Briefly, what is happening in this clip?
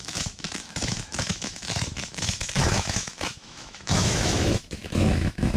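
Crinkly rustling and tearing of ice-tent fabric as a window cover is pulled off by hand.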